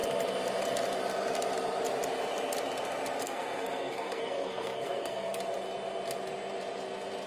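Model freight cars rolling on three-rail O-gauge track, a steady rumble of small metal wheels with scattered light clicks, slowly getting quieter as the end of the train passes and moves away.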